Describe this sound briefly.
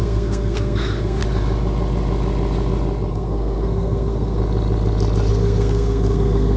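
2017 Ford Mustang GT's 5.0-litre V8 running at a steady idle.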